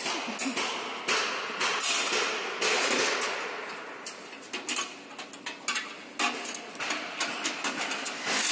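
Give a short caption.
Irregular metal knocks and clinks as parts of a 4S-120 reaper's chain drive and cutter-bar frame are handled and fitted by hand, with a few louder noisy bursts along the way.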